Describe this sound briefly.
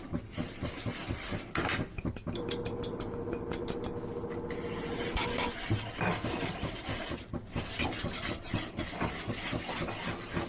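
Wire whisk scraping and rattling against the sides and bottom of a metal kadai while milk powder is whisked into hot milk.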